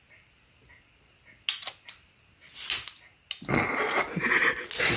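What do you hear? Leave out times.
A glass beer bottle's crown cap is pried off with a bottle opener: metal clicks, scraping and handling, and a sharp hiss-like pop.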